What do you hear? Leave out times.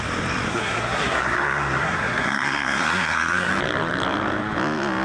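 Motocross bike engine at full throttle, heard from the bike itself, revving up and dropping back again and again as it shifts through the gears.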